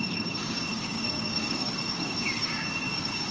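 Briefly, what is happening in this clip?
Steady outdoor ambience: a constant low rumble under a steady high-pitched whine.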